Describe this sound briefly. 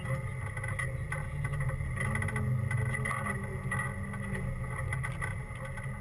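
Off-road 4x4's engine running at low speed as it crawls over a rutted dirt trail, with frequent knocks and rattles through the run.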